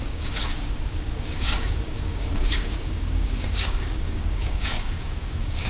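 1991 Topps cardboard baseball cards being slid one at a time off a stack, each card giving a faint papery swish, about one a second.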